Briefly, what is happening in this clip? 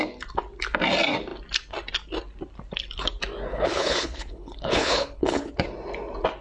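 Close-miked chewing of sauced enoki mushrooms: a dense run of wet mouth clicks and smacks.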